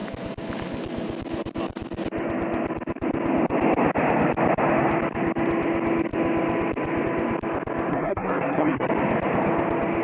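A vehicle driving at a steady speed: engine and road noise with a steady hum, growing louder about three and a half seconds in.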